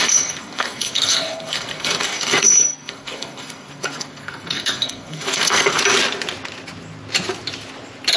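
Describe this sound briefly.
Metal clinks and scrapes of a socket wrench on a long extension working the exhaust camshaft bearing-cap nuts of a BMW M52/M54 inline-six cylinder head, in about half a dozen short bursts.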